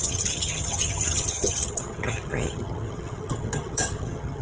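Fork stirring home-pickled honey mushrooms dressed with oil and vinegar in a bowl: a soft hiss for the first couple of seconds, then light clicks and one sharper clink of the fork on the bowl about four seconds in.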